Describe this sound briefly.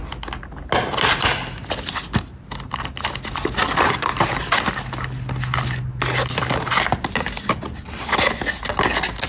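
Hands opening snack packaging: a cardboard box torn open and handled, with sharp clicks and tearing.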